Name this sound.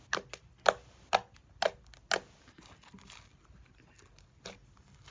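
slime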